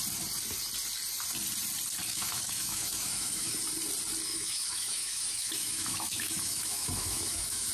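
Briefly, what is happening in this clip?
Bathroom sink tap running while someone rinses a face mask off with splashes of water.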